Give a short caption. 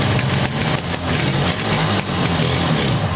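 1972 Yamaha DS7's air-cooled 250 cc parallel-twin two-stroke engine running steadily and loud after starting up. It is running short of fuel, which the owner puts down to a faulty fuel petcock.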